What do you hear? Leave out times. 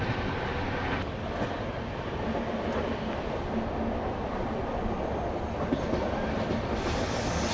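Double-decker express train running at speed: a steady rumble and clatter of the wheels on the track.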